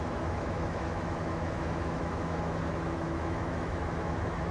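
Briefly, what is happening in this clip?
Montreal Metro rubber-tyred train running steadily between stations: a constant rumble with a low hum and some higher tones from the running gear that come and go.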